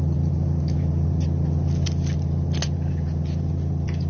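Eating fried chicken close to the microphone: scattered sharp crackles and clicks of chewing and handling the crisp food. A loud steady low hum runs under it all.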